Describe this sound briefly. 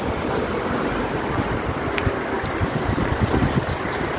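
Street traffic noise, with one motor vehicle passing.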